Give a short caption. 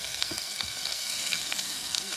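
Onion frying in oil in a pan, sizzling steadily while it is stirred, the utensil scraping and clicking against the pan.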